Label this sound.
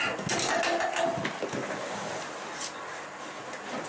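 wires and plug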